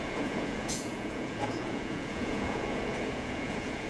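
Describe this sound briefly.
Diesel railcar running along the line, heard from inside the cab with its windows open.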